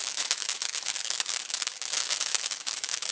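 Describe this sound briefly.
Keystone Barn Burner ground fireworks fountain spraying sparks with a continuous hiss full of dense crackling.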